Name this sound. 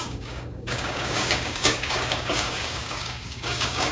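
simmering milk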